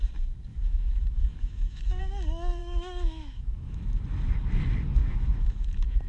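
Steady low rumble of wind buffeting the camera's microphone while riding downhill through snow. About two seconds in, a person's voice holds one long note for about a second and a half, dipping briefly in pitch before levelling off.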